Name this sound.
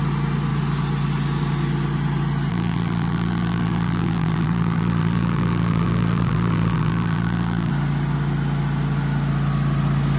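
sawmill engine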